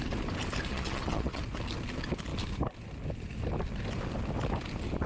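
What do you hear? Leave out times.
Mountain bike descending a dirt forest trail at speed: wind buffeting the camera microphone over the rumble of tyres on dirt, with the bike rattling and knocking over the rough ground.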